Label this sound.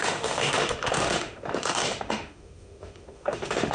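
plastic bag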